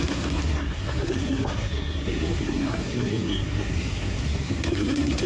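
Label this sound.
pigeon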